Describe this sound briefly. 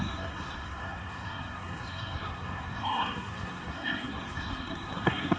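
Players' voices calling out across an open field.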